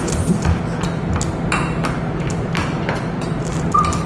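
A spoon clinking and scraping in a small stainless-steel dog bowl as dog food is stirred, in irregular sharp ticks.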